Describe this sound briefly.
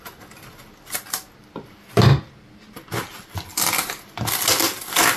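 Plastic cling film being pulled off its roll, stretched and crinkled over a bowl.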